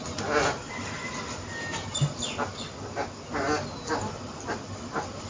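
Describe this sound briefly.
Domestic waterfowl calling in the background.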